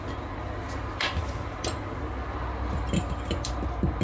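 Small clicks and light knocks of hands working with kitchen utensils at a counter, with one sharper click about a second in and quicker taps near the end, over a low steady hum.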